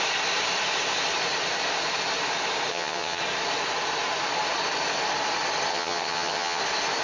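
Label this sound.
belt grinder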